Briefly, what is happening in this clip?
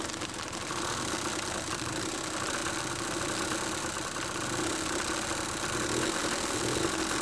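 Two-stroke trail bike engines, a Kawasaki KDX125 with an RSV expansion chamber among them, idling steadily.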